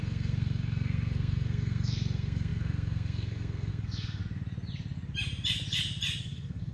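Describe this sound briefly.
Birds calling over a steady low engine rumble: short chirps that sweep downward in pitch.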